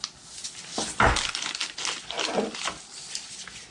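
Transmission parts being handled on a wooden workbench: one sharp knock of metal parts about a second in, then a couple of seconds of rustling and small clinks as a loose bearing is set down on the bench.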